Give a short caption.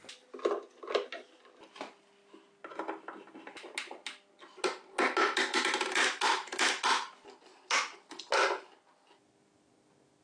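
Scattered small clicks, taps and rustles of hands fitting plastic electrical parts (junction box, outlet, cable clips) onto a plywood bench.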